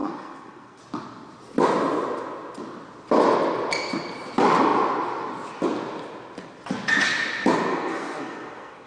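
Tennis ball being struck by rackets and bouncing on the court in a rally: about eight sharp knocks over nine seconds, each ringing on with a long echo in the big hall. Two short shoe squeaks on the court surface, about four seconds in and near the end.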